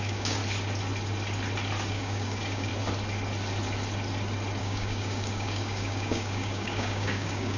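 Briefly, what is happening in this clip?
Mussels cooking in a frying pan on the stove: a faint steady bubbling hiss with an occasional light tick, over a steady low hum.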